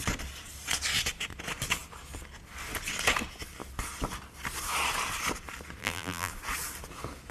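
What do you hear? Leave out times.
Stickers and paper being handled up close for journal decorating: stickers peeled and pressed down, paper crinkling, and scissors cutting. Scattered sharp taps and scrapes run over a faint steady low hum.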